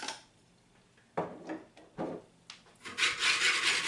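A few short shakes of a spice jar of dill over a small bowl, then a utensil scraping briskly round the bowl as an oil and spice marinade is stirred together, steady from about three seconds in.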